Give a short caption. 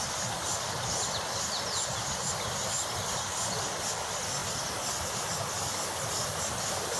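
Insect chorus of cricket-like chirping, a high pulsing trill that goes on steadily, over a steady background hiss.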